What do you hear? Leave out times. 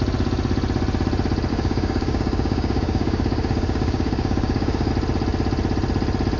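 An engine or motor running steadily, with a fast, even pulse that does not change.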